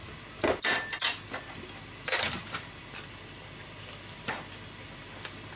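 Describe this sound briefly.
Metal kitchen utensils knocking and scraping against an aluminium saucepan. A mesh strainer taps the rim as chopped vegetables go into the simmering pot, and a spoon later stirs it.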